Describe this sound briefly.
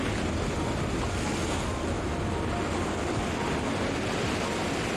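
Ocean surf breaking and washing over the rocks close by, a steady rushing noise, with wind buffeting the microphone.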